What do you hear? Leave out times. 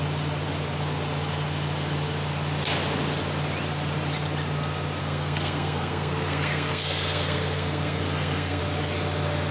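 Steady, loud low hum of sugar mill machinery running, with scattered light clicks and scrapes from hand tools working a rubber conveyor belt.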